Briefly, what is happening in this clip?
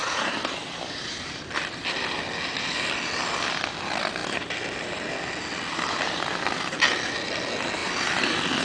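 Ice skate blades scraping and gliding across rink ice in irregular strokes, with a few sharp clicks.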